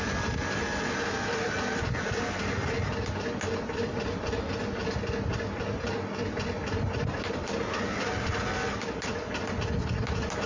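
Small electric motor of a homemade rocket-launch model running steadily as it winds the rocket up its string guide, a faint even hum with scattered sharp clicks.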